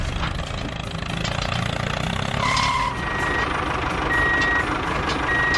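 Steady low vehicle-engine rumble with a reversing alarm that starts about two and a half seconds in and beeps about once a second, each beep a high tone lasting about half a second.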